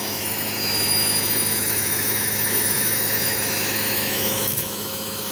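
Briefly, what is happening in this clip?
Vacuum cleaner running steadily with a constant motor hum and whine.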